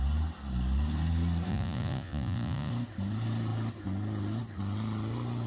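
Nissan Patrol 4x4's engine revving hard under load as it climbs a steep mud slope, the revs climbing and dropping again and again with brief breaks.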